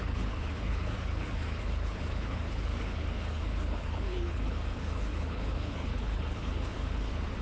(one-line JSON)
{"title": "Henrietta St, Whitby, UK - under the east cliff ... incoming tide ...", "date": "2019-05-17 10:30:00", "description": "under the east cliff ... incoming tide ... lavalier mics clipped to bag ... bird calls from ... fulmar ... herring gull ... lesser-blacked back gull ... rock pipit ... sandwich tern ... coast guard helicopter whirrs by ... a school party wander across the beach ...", "latitude": "54.49", "longitude": "-0.61", "altitude": "21", "timezone": "Europe/London"}